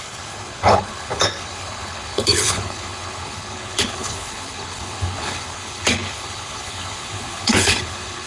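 Metal spatula stirring string beans and chicken in a stainless-steel Saladmaster electric skillet, clinking sharply against the pan every second or two, over a faint sizzle of the cooked food.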